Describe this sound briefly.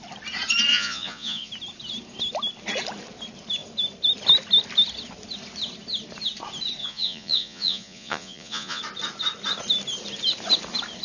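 Ducklings peeping.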